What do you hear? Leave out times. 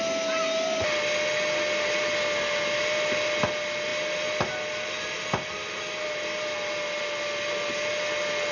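An electric motor appliance, vacuum-cleaner-like, running steadily with a high whine over a rushing hiss and a few light knocks.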